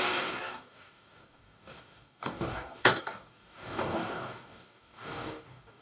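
A chainsaw on a rail mill fades out in the first second as the cut ends. Then a freshly sawn wooden board is dragged across the mill's steel bed in several short scraping slides, with one sharp knock about three seconds in.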